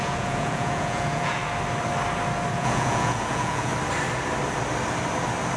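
Thread-rolling machine running steadily as its two dies roll a thread onto a long steel bolt shank: a continuous mechanical running noise with a faint steady tone that shifts higher about two and a half seconds in.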